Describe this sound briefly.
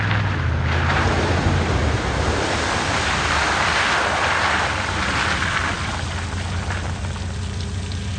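Ford Raptor pickup driving up close.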